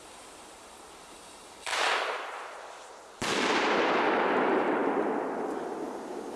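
Cosmos Fireworks 'Brocade Crown' aerial firework going off: a sharp bang, then a louder bang about a second and a half later, each followed by a crackling hiss of falling sparks that slowly fades.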